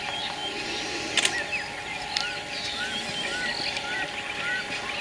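Several birds calling and chirping, one repeating a short arched note about twice a second through the middle. A sharp click about a second in is the loudest sound, with a smaller click near the end.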